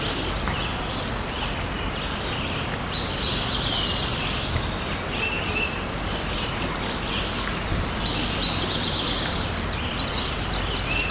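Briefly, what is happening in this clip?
A creek running steadily.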